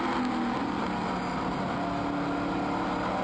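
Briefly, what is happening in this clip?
BMW V8 GTR race car's V8 engine heard from inside the cockpit, revving up and dropping back again and again as it is driven hard through the gears.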